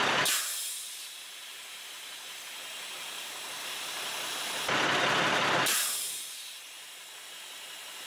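Truck air brake system's air dryer purging: two loud blasts of escaping air, each about a second long, the first ending about half a second in and the second about four and a half seconds in, each trailing off into a fainter hiss. The dryer is purging far too often, about every 30 seconds, a sign of a fault in the compressor's unloader circuit.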